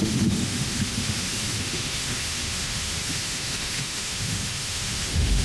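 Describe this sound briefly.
Steady rain with thunder.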